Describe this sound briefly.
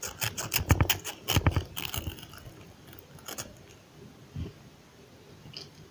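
A clear plastic bag crinkling as it is handled against the microphone.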